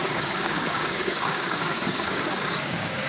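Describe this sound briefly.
Steady rushing and splashing of water pouring down the tiers of an artificial stone waterfall into its pool.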